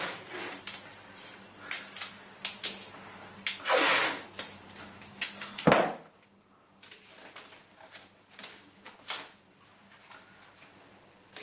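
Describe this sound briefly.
Masking tape being pulled off the roll and torn, in several short ripping pulls, with rustling and taps as the strips are handled and pressed down.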